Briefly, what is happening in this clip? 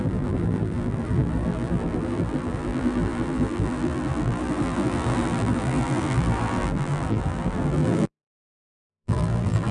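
Loud exhausts of hot rods and muscle cars driving past, in three short clips split by brief silences: a late-model Ford Mustang.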